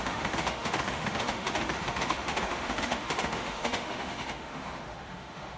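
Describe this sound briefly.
Diesel locomotive hauling passenger coaches passes close by.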